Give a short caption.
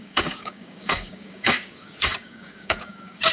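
Machete chopping into green bamboo.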